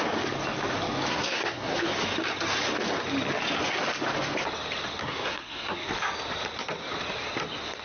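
Cloth bag rustling, with small knocks and clatter, as a woven bamboo basket is packed into it. About halfway through this gives way to quieter outdoor ambience with a steady, high insect drone.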